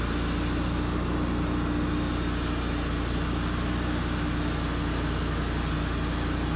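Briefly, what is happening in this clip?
Wood-Mizer LT35 band sawmill running steadily, its engine under load and the band blade sawing through a pine log with a loud, even hiss.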